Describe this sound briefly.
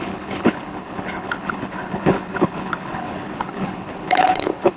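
A few small clicks and ticks.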